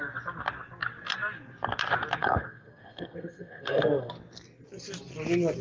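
Carom billiard shot: a cue strike followed by a few sharp clicks of the balls meeting each other, the loudest a little under two and a half seconds in, with faint voices in the room.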